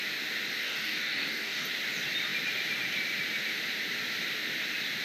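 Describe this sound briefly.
Steady outdoor background hiss, mostly in the upper range, with no distinct events.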